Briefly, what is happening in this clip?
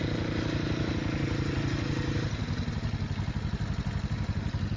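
ATV engine running steadily under way, with a few clicks and rattles over it.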